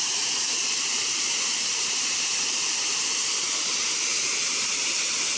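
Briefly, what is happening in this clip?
Waterfall plunging down a rock face into a pool: a steady, unbroken rush of falling water.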